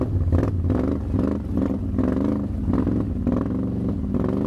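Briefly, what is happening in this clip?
Can-Am XMR ATV engine running at low speed, its revs rising and falling again and again as the quad crawls over rocks and through brush. Branches and brush scrape and clatter against the machine, with many short sharp clicks.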